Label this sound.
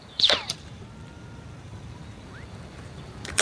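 rifle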